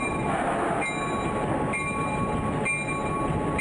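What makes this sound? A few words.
diesel locomotive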